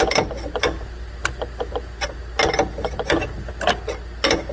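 Irregular metal clicks, about one or two a second, from a 17 mm wrench working the forcing screw of a double flaring tool as it presses the first stage of a double flare into a nickel-copper brake line.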